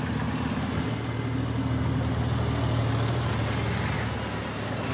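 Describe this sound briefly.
Racing trucks' big diesel engines rumbling at low speed as they drive past one after another, the pitch rising and falling with the throttle.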